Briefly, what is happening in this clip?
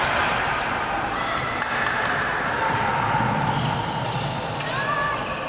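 Indoor basketball game: sneakers squeak on the hardwood court several times and the ball bounces, against a steady background of voices from players and the benches.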